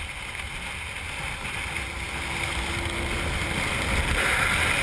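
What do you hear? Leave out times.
Steady wind rushing over the microphone of a skydiver's camera during descent under an open parachute canopy.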